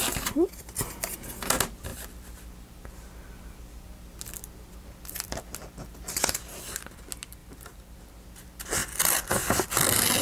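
Paper and a plastic ruler being handled on a cutting mat: scattered light taps, slides and rustles. Near the end comes a rougher, denser scraping as a bone folder is drawn along the ruler edge to score the paper.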